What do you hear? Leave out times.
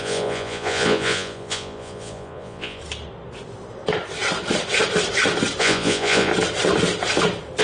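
Hand block plane shaving a thin wooden strip: three spells of quick scraping strokes with pauses between them, and a few sharp knocks of wood on the bench.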